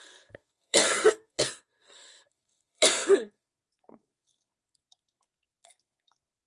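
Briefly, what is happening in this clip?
A woman coughing.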